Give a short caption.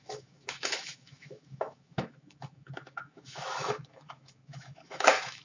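A trading-card hobby box being handled and opened: cardboard scraping and rustling as the lid comes off, with crinkles from the foil-wrapped pack inside. Irregular faint scrapes and taps.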